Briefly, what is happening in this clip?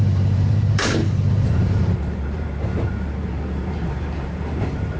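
A diesel railcar running along the line, heard from on board.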